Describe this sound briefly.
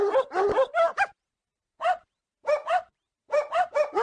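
Dog barking ringtone: a recorded dog barking in short, sharp barks.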